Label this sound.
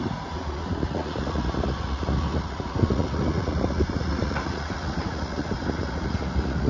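excavator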